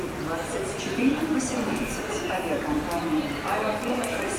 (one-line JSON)
{"title": "Khimki Sheremetyevo airport, Russia - Sheremetyevo airport part 1", "date": "2018-09-15 14:15:00", "description": "Soundscape of the Moscow Aeroflot airport Sheremetyevo. This field recording lets you travel freely in the airport, listening to the special sounds you can hear in this kind of place. Recorded without interruption on September 15, 2018, 14h15 to 15h15. Walking from the A terminal to the F terminal.", "latitude": "55.96", "longitude": "37.41", "altitude": "190", "timezone": "Europe/Moscow"}